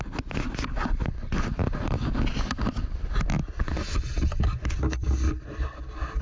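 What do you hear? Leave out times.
Wind buffeting an action camera's microphone in gusts, mixed with scraping and knocking as the camera on its selfie stick is handled and swung about.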